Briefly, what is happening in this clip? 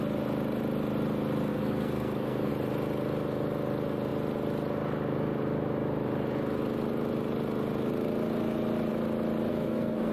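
Single-cylinder Honda GX390 engine of a BCS 740 two-wheel tractor running steadily under load while driving a flail mower.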